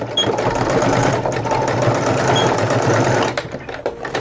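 Electric sewing machine running steadily as it stitches the overlapped ends of an elastic waistband together, stopping about three and a half seconds in, followed by a few light clicks.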